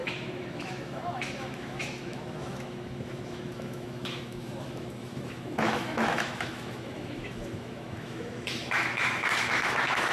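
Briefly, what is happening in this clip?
Ambience of a large indoor hall: a steady low hum under faint, indistinct background voices.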